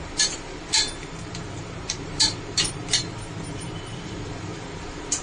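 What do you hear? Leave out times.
A metal spoon clinks against a stainless steel mixer-grinder jar as soaked dates are spooned in: about six sharp, irregular clinks over a faint steady low hum.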